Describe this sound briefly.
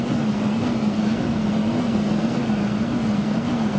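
Steady flight-deck noise of a Boeing 747-400 on approach: constant airflow rush with a loud low hum that wavers regularly in pitch.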